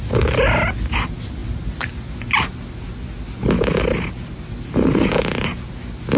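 Silver Bengal cat purring softly, a steady low rumble, with a few short, faint sounds over it.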